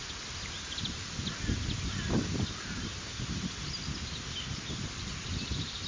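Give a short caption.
Outdoor ambience: wind rumbling on the microphone and rustling leaves.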